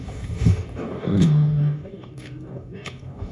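A person chewing a bite of soft chocolate cake with the mouth closed, with faint clicks and a short hummed "mmm" about a second in that falls in pitch and then holds.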